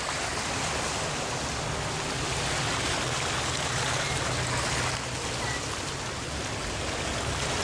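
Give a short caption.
Wind blowing over the microphone in gusts.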